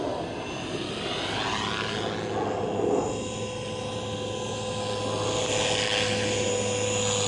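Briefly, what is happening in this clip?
Gaui X3 electric RC helicopter in flight: a steady motor whine with the rotor blades whooshing, swelling and fading as it manoeuvres overhead.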